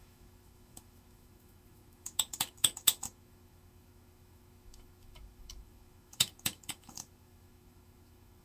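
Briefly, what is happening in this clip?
Sharp plastic clicks and taps from makeup packaging being opened and handled: caps coming off lip-product tubes and small containers. The clicks come in several quick clusters, with a few soft dull thumps between.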